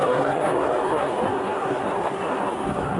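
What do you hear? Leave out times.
Skateboard wheels rolling fast over an asphalt path.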